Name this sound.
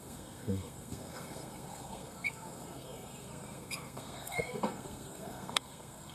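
bird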